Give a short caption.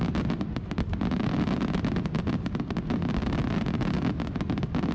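Fireworks going off in a dense, unbroken barrage of bangs and crackles that merge into one continuous loud rumble.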